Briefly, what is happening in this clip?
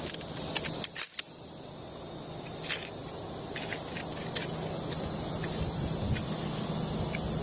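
Metallic clicks and rattles of an MG34 machine gun being handled for loading, its top cover opened and worked by hand.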